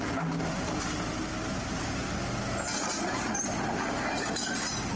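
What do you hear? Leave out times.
Kobelco SK75 excavator's diesel engine running steadily under load while its hydraulics swing the boom and dig the bucket into soil.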